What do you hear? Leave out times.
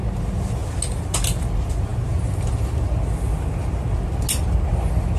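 Passenger train in motion heard from inside the carriage: a steady low rumble.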